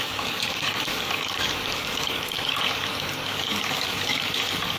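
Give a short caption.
Silicone spatula stirring dry flour in a steel bowl: a soft, steady rustling hiss with light ticks of the spatula against the bowl.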